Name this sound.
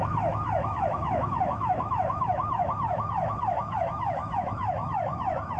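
siren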